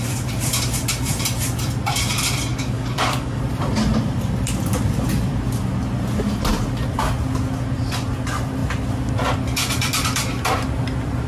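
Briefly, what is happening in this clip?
Scattered clinks, clatters and knocks of utensils and containers being handled at a shop counter.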